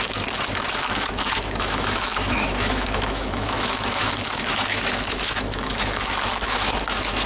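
Cooking paper crinkling and rustling as it is rolled by hand around a log of soft butter on a plastic cutting board. A continuous crackly rustle with many small crinkles.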